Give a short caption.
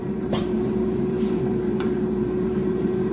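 Steady hum with one constant tone, from a Cosori air fryer's fan running as it preheats, with a few faint brief taps over it.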